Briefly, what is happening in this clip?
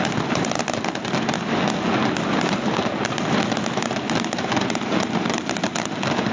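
Fireworks display: a dense, unbroken barrage of bangs and crackling from shells bursting in quick succession.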